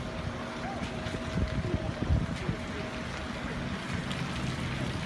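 Outdoor street noise: a low, steady rumble of vehicle engines, with wind buffeting the microphone in a few low thumps about two seconds in.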